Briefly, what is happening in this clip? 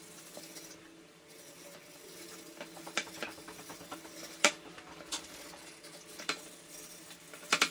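A rag wiping wood stain onto a board, with scattered sharp clicks and knocks as the metal stain can and the wooden shelf are handled.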